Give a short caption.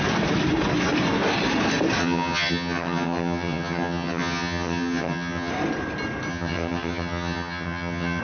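Freight cars rolling past at close range, their wheels clattering and clicking over the rail joints.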